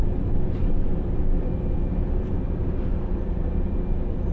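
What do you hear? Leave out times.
Interior sound of an Akechi 100 diesel railcar, its Niigata DMF13HZ engine running steadily at low revs with a low wheel-and-rail rumble as the car slows to a crawl on arrival at a station.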